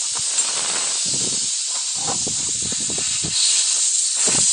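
Pressurised air hissing steadily out of a puncture in a truck tyre's tread as a sticky rubber plug is forced into the hole on the insertion tool, with irregular lower rubbing noises from the tool working in the hole partway through.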